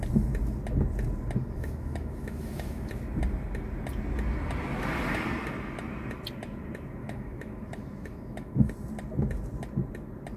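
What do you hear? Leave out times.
Turn-signal indicator of a BMW i4 M50 ticking steadily in the quiet cabin of the electric car while it waits at a red light, over a low rumble of traffic passing now and then.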